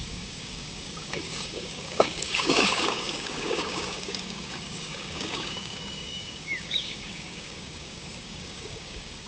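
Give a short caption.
Water sloshing and splashing as a man wades out into a river with a cast net and throws it.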